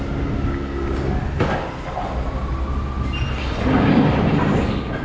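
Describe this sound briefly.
Emergency vehicle siren wailing, its pitch gliding slowly down.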